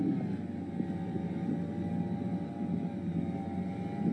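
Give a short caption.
Motorboat engine running hard, with propeller wash churning the water.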